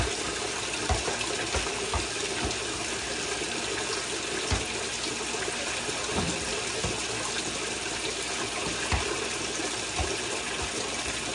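Whirlpool direct-drive top-load washing machine filling for the rinse: a steady stream of cold water pouring into the tub from the fill inlet. A few short, light knocks sound over it.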